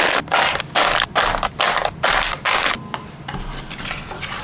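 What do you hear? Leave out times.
Hands unpacking a plastic model kit: paper and plastic packaging rustling and crinkling, with many sharp clicks and taps of parts and box.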